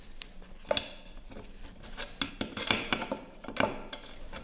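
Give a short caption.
Hand scrubbing of a wet K98 Mauser rifle bolt.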